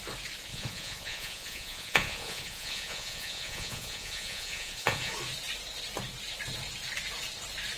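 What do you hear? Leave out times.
Chayote and tofu with spices sizzling in a pan on a gas stove, a steady hiss.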